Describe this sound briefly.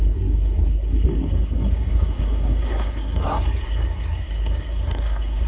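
A 1969 MGB's 1.8-litre, five-bearing four-cylinder engine with twin SU carburettors idling steadily, just started.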